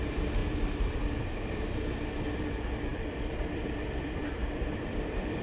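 A train running on rails: steady running noise with a constant hum.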